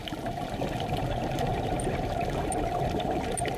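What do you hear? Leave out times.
Muffled underwater sound of a scuba dive: a steady wash of water, with several separate hissing breaths through the diver's regulator and bubbly exhalations between them.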